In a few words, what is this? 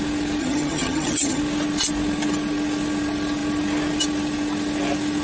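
drill handling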